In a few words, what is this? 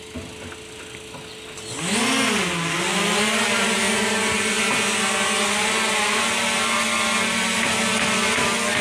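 drone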